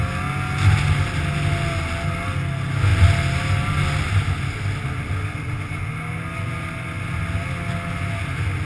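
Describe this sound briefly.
Polaris snowmobile engine running under way along a trail, its pitch wavering up and down with the throttle, with wind on the microphone.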